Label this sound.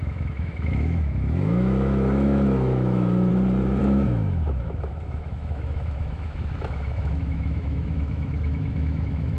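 motorcycle engine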